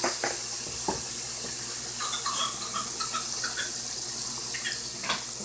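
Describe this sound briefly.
Chicken pieces deep frying in a pot of hot oil, a steady bubbling sizzle.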